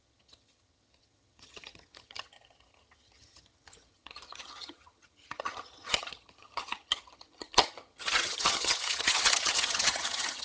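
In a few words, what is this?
plastic packaging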